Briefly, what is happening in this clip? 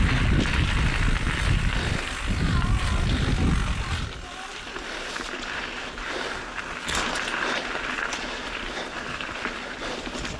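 Mountain bike rolling along a dirt singletrack.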